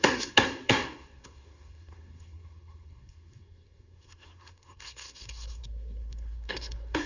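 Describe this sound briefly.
A kitchen knife scraping scales off a snakehead fish in a quick run of about six strokes.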